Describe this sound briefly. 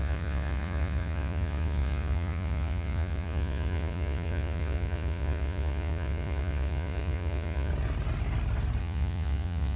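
A 1931–32 Ford roadster's engine idling steadily.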